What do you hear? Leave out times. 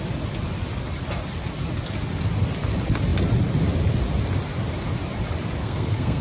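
Heavy rain pouring steadily.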